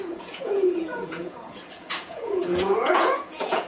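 Shiba Inu making drawn-out whining, talk-like calls that slide in pitch: one falls about a second in, and one rises near the end. A few sharp clicks come in the last two seconds.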